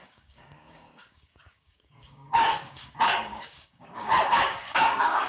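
A dog growls low, then from about two and a half seconds in barks loudly, a quick run of sharp barks as it goes for a rooster.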